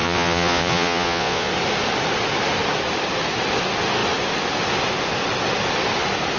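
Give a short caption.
Steady rush of a rocky creek's cascades, water pouring and splashing over boulders, its level stepping slightly up and down a few times.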